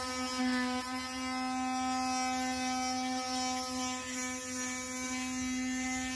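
A power tool's motor running steadily at a high, even pitch, a continuous hum with many overtones.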